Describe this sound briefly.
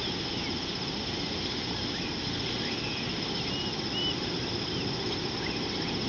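Natural outdoor ambience: a steady high-pitched insect drone over a constant low hiss.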